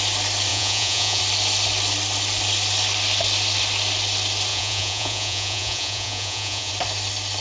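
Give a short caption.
Diced chicken breast sizzling in hot olive oil in a non-stick wok. The sizzle jumps up as the lid comes off and grows louder, while a slotted spatula stirs the pieces with scattered scrapes and taps against the pan.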